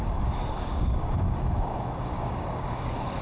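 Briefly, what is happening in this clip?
Wind rumbling on a body-worn action camera's microphone, with irregular low swells, while the wearer walks along an asphalt road.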